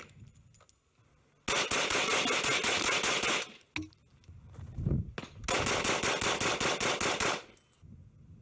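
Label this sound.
carbine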